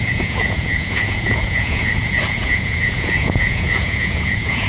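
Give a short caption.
Crickets chirping in the woods at night, an unbroken, evenly pulsing high trill, with low rustling and a few soft clicks of movement underneath.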